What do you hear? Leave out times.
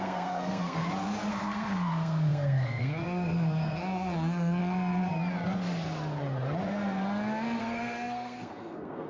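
Small rally car engines revving hard, pitch climbing and dropping through gear changes as the cars drive through.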